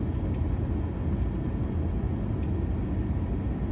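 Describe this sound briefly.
Steady low rumble of cabin noise inside an Airbus A321 descending on approach: engine and airflow noise, with a faint steady hum over it.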